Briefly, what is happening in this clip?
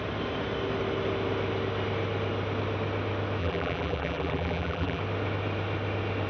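Heavy diesel locomotive engines idling at a standstill, a Class 25 and the prototype HST power car 41001, running as a steady low drone.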